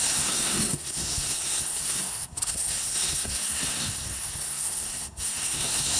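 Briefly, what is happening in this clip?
Turning tool cutting the outside of a spinning segmented wooden vase blank on a wood lathe.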